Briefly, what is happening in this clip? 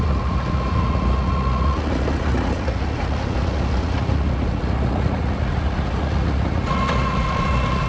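Tractor-front-mounted Dalen snow blower on a Fendt tractor, running and throwing snow, over a steady engine rumble. A high, steady whine comes and goes, and the sound changes abruptly a few times.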